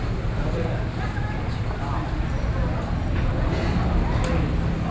Buddhist Temple, Luzhou, New Taipei City - walking in the Temple
Buddhist Temple, Walking in the temple each floor, Binaural recordings, Sony PCM D50 + Soundman OKM II